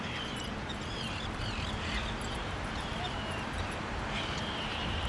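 Gulls calling over and over, short rising and falling cries, over a steady rushing noise of the open shore.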